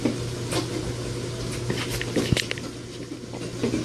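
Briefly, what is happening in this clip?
Soft handling noises, scattered clicks, taps and rustles, as a card and the camera are moved about by hand, over a steady low hum.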